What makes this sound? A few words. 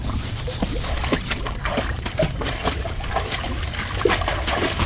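splashing water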